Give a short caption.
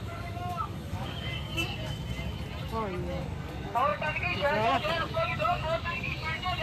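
Busy street-market hubbub over a steady low rumble.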